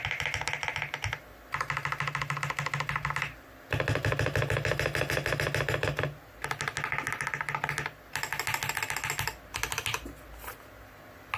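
Modded RK G68 hot-swap mechanical keyboard, fitted with lubed Gateron tactile and Fantasy linear switches and a foam-dampened case, being typed on fast. The keystrokes come in dense runs of clacks with short pauses between; the run around the middle is the loudest.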